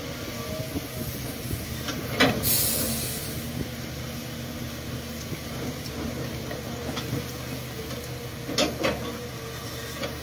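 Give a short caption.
Caterpillar 336 hydraulic excavator's diesel engine running steadily while it digs and loads a dump truck, with scattered clunks of earth and rock.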